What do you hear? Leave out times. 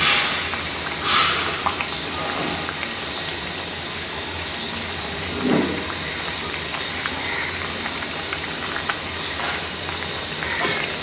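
A pot of jatka (young hilsa) fish curry with potatoes and tomatoes simmering on the stove, with a steady hiss.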